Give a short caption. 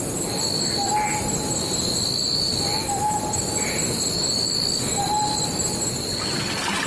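Night insects chirping steadily.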